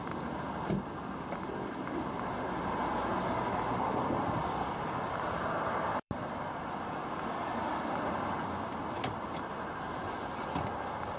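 Steady outdoor background noise with one sharp click about a second in, fitting the Kia cee'd estate's tailgate being unlatched, and two lighter clicks near the end. The sound drops out for an instant just past the middle.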